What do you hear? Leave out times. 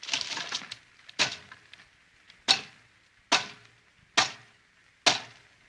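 Bolo knife chopping.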